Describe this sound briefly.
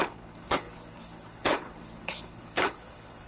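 Chef's knife striking a thick wooden cutting board as pork and garlic are cut.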